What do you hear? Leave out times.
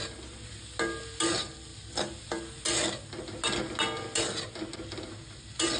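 Metal spatula stirring and tossing diced potatoes and spring onions in a kadai as they fry in oil. About a dozen irregular scrapes and clinks of the spatula against the pan ring briefly, over a low sizzle.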